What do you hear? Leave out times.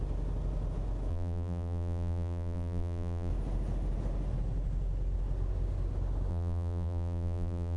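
Semi truck's diesel engine and road noise, a steady low drone while the truck drives along.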